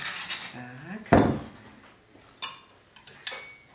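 Metal utensil scraping garlic paste out of a stone mortar into a ceramic bowl, then one loud knock about one and a half seconds in as the heavy stone mortar is put down on the wooden board. Two sharp clinks of the metal spoon against the ceramic bowl follow.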